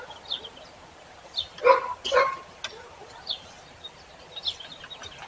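A dog barks twice, about one and a half seconds in, the barks half a second apart, over scattered faint bird chirps.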